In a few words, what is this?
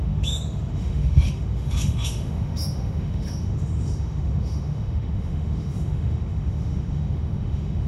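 parrot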